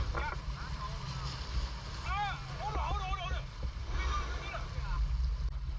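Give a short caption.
Boat under way at trolling speed: a steady low engine rumble and water rushing along the hull, with wind buffeting the microphone.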